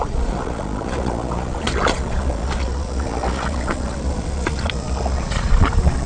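Shallow creek water splashing and trickling in irregular small splashes, as from someone wading, over a steady low rumble.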